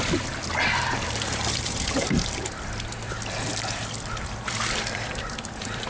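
Water trickling and dripping off a just-used slalom water ski and the skier onto the boat, over the steady low hum of the idling boat engine. A single sharp knock about two seconds in is the loudest sound.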